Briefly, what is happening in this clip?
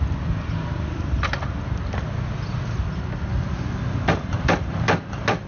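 Steady low street rumble.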